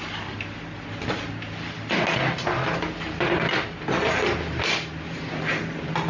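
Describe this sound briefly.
Clatter and sharp knocks of stiff plastic parts of a thermal printer's paper holder being taken from a cardboard box, handled and set down on a table.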